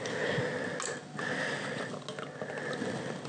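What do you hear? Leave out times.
Natural yogurt being scooped out of a plastic cup into a blender jar: faint wet squishes with a few light taps and clicks.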